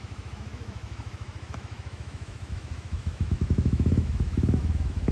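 A vehicle engine running steadily with a fast low pulse, under an even hiss of falling water. About three seconds in, the low rumble gets louder and rougher.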